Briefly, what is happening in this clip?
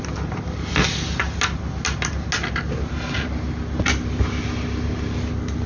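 Small plastic objects being handled on a table.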